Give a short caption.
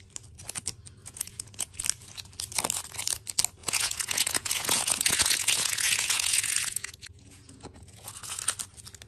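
Plastic wrapping being torn off and crinkled while a plastic toy-and-lollipop capsule is unwrapped and opened by hand. Several bursts of tearing and crinkling.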